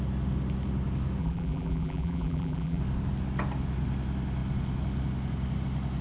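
Steady low engine rumble, as of heavy machinery or vehicles running close by, under a wash of outdoor noise. A brief high chirp cuts through it about three and a half seconds in.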